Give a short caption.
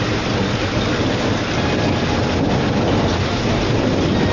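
Steady rain falling on a surface: a dense, even hiss with most of its weight in the low range, swelling and easing a little throughout.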